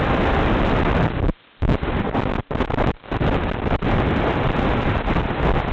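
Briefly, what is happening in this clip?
An FPV racing wing's motor and propeller with wind rushing over the onboard microphone.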